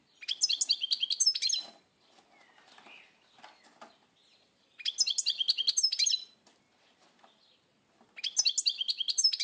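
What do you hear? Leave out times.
Caged European goldfinch singing.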